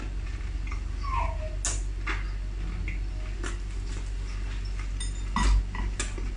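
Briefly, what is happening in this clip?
A person chewing a mouthful of crisp-baked hot dog bun and sausage: faint scattered mouth clicks and smacks.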